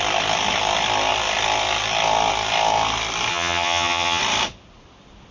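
Handheld power tool running steadily for about four and a half seconds, then cutting off suddenly. It is driving the fastener on the snowblower's new steel wheel hub.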